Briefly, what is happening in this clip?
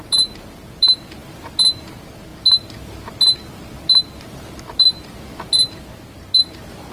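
Sony a6000's focus-confirmation beep.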